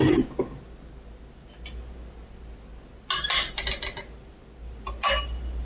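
An electric gooseneck kettle set down on its base with a thud, then a glass gaiwan's lid and bowl clinking against each other a few times about three seconds in, and one more ringing glass clink after five seconds.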